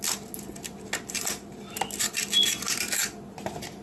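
Plastic ice cube tray being flexed and pressed by hand, giving an irregular run of sharp crackles and clicks as the cubes pop loose and are put into a plastic cup. The loudest cracks come about three seconds in.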